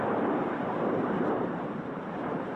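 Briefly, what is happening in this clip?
Jet engine noise of a departing Boeing 787-9 Dreamliner: a loud, steady, deep rumble.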